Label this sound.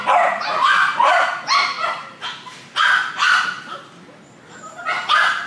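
dog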